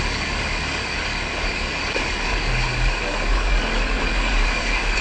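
Whitewater rushing in a muddy creek rapid, a steady rush of noise that grows a little louder and choppier in the second half as the kayak moves through the current.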